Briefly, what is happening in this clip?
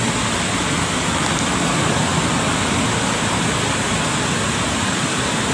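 Steady rushing of a small stream's water tumbling over rocks.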